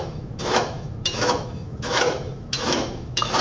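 Steel tamping rod being driven repeatedly into coarse gravel in a metal measure, each stroke a short gritty crunch and scrape of stones against the rod and steel walls, about six strokes evenly spaced. This is rodding, which consolidates a layer of aggregate for a bulk density (unit weight) test.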